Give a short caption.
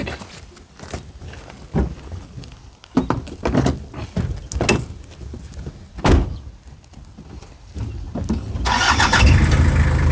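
A series of irregular sharp knocks and taps.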